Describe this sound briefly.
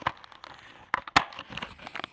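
Plastic blister packaging of a die-cast toy car crinkling and crackling as it is handled, a dense run of sharp clicks and crackles.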